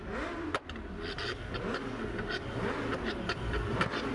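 Volkswagen Scirocco being revved while standing, its engine note rising and falling with each blip. The exhaust crackles and bangs on the overrun, with sharp pops as it spits flames from the tailpipes.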